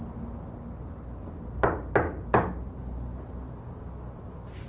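Three knocks on a door in quick succession, about two seconds in.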